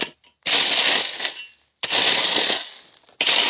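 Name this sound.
shovel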